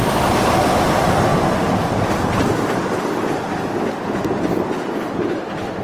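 Loud, steady rumbling noise of a vehicle passing close by, easing slightly toward the end.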